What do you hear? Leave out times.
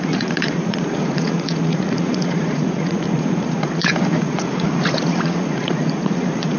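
A speckled trout being unhooked by hand.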